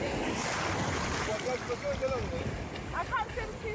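Shallow sea water sloshing and splashing around a swimming horse, with a brief louder splash about half a second in, over steady wind noise on the microphone.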